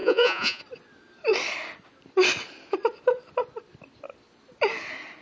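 Stifled, breathy laughter close to the microphone, in several separate bursts, with a run of short clicks between them.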